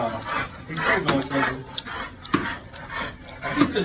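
A dog's claws scraping and scuffling on a hard floor as it scrambles about, with a couple of sharper knocks.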